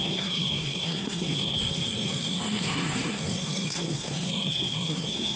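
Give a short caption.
Night chorus of crickets.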